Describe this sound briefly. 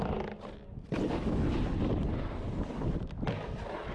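Snowboard riding hard-packed snow: wind rushing over the microphone and the board's edges scraping, broken by several sharp thuds from the board hitting and landing.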